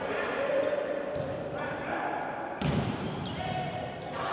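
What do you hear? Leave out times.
Volleyball rally in a gymnasium hall: the ball struck and hitting the floor with sharp slaps and thuds, several times, amid shouting voices of players and spectators that echo in the hall.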